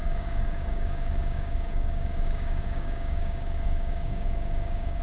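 Motorcycle riding at a steady pace, heard from a camera mounted on the bike: a constant low rumble of engine and wind noise, with a thin steady whine over it.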